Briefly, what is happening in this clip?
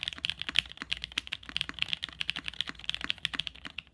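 Continuous fast typing on a Keycult No.1 Rev.2 TKL mechanical keyboard, gasket-mounted with a polycarbonate half plate and no sound dampening, fitted with lubed and filmed Creamwick linear switches (Jwick Black housings, Cream stems), a Cherry MX Black spacebar and CRP keycaps. Dense, rapid keystroke clacks.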